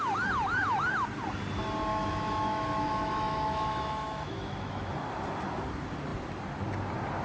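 An emergency-vehicle siren sweeping quickly up and down about five times. It is followed by a steady multi-note horn held for a couple of seconds, over continuous road-traffic noise.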